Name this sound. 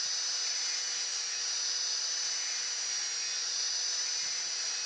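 angle grinder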